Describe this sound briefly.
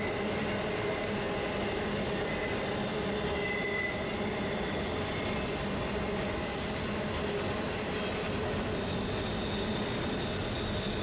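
BNSF intermodal train's double-stack container well cars rolling past steadily, a continuous rumble of steel wheels on rail, with thin high-pitched squeals from the wheels coming and going now and then.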